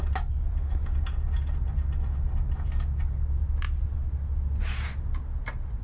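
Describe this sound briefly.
Scattered light metallic clicks and clinks of a hand tool working on the bolts of a short-shifter box, with a few sharper knocks.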